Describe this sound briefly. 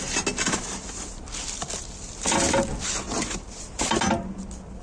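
Cardboard sleeves of vinyl LP records being flipped through and shuffled by hand.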